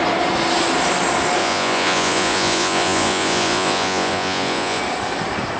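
Distant train running along the line, a steady rushing noise with a low hum that stops about three and a half seconds in, slowly growing fainter as it moves away.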